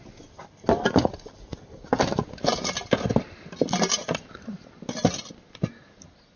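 Metal shovel blades scraping and striking dry, stony dirt, with clinks as they hit stones. There are repeated strokes, and they stop a little over five and a half seconds in.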